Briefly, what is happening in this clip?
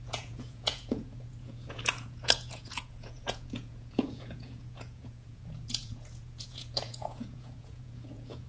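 Close-miked chewing and biting of pepperoni pizza: irregular wet mouth clicks and crunches of the crust, over a faint low steady hum.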